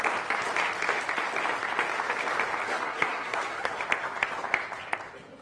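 Audience applauding: dense clapping from many hands that tapers off and stops near the end.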